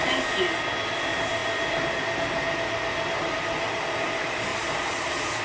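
Kintetsu 8000 series electric train running along the line, heard from inside the car: a steady rumble of wheels and running gear with a few steady whining tones over it.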